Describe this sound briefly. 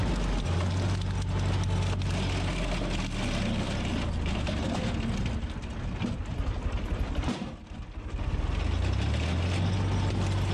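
UTB U445 DT tractor's diesel engine running steadily while it drives a PTO screw-cone log splitter. The engine note sags and recovers as the spinning cone bores into and splits rounds of firewood.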